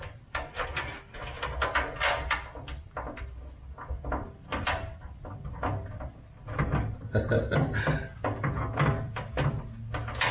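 Irregular knocks, clicks and scrapes of a steel front fender being pushed and shifted against the car body while its bolts are started loosely by hand, with a low rumble underneath in the second half.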